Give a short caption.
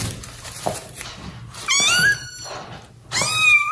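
Young kittens mewing over and over: short, high mews that rise and fall in pitch, coming one after another with brief gaps.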